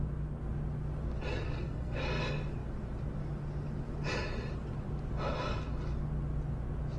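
A person's faint, uneven breathing: four soft breaths in two in-and-out pairs, as in quiet crying. A low steady hum lies underneath.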